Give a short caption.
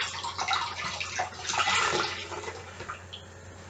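Water splashing and dripping as a skein of wet, soaked yarn is lifted out of water and handled.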